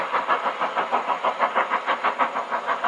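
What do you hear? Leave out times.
LMS Black 5 two-cylinder 4-6-0 steam locomotive working a train, its exhaust beats coming in a steady quick rhythm across the valley.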